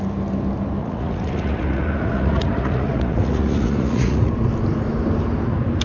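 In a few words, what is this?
outboard motor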